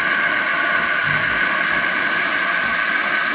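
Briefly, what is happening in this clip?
Saeco GranBaristo espresso machine frothing milk.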